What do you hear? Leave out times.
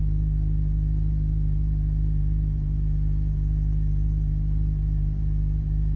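Subaru EJ257 turbocharged flat-four, freshly rebuilt, idling steadily from the driver's seat.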